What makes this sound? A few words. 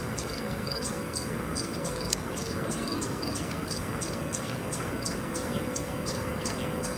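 insect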